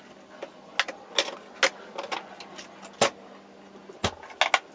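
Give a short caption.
Plastic food containers, lids and a bottle being handled and set down on a kitchen benchtop: scattered clicks, knocks and clatters in short clusters with pauses, over a faint steady hum.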